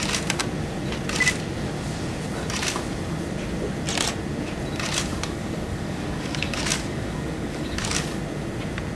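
Still-camera shutters clicking about once a second, some in quick pairs, with a short high beep about one and a half seconds in, over a steady low room hum.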